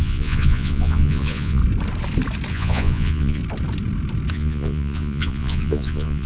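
Wind rumbling on the microphone and water lapping against a small open fishing boat's hull, with scattered sharp clicks.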